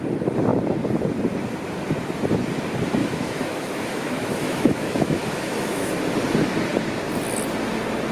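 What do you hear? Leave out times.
Ocean surf: waves breaking and rushing, with wind, surging louder and softer in swells.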